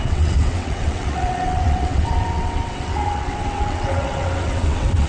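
Wind rumbling on the microphone, with a few faint, steady whistled notes at different pitches in the middle.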